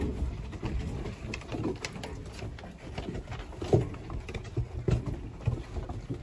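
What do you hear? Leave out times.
German shepherd–husky mix puppies scampering on a wooden deck: many quick clicks and patters of small claws and paws on the boards, mixed with short low puppy grumbles during play.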